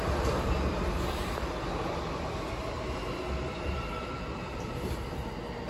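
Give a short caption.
Running noise of a JR East E235-0 series pre-production electric train heard inside the passenger car: a steady rumble of wheels on rail with faint motor tones, slowly easing off.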